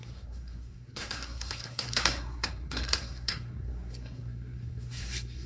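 An irregular run of clicks and clatters, thickest in the first half, over a steady low hum.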